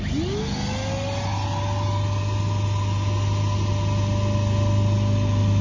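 Wet/dry shop vacuum switched on: its motor whine rises in pitch as it spins up in the first second, then runs steady while it sucks out an air conditioner's clogged condensate drain line.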